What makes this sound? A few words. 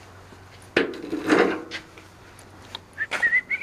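human whistling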